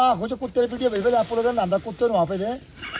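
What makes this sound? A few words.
voice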